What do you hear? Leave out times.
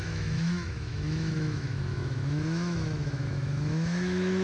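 Snowmobile engine running under throttle while riding through snow.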